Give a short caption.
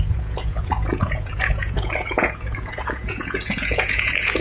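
Rain falling close to the microphone: irregular drips and taps of raindrops over a low, steady rumble.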